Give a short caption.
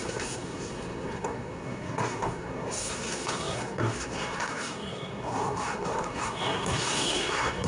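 Long tailoring scissors snipping through stiff paper pattern sheet, with the paper rustling and sliding on the table between irregular cuts.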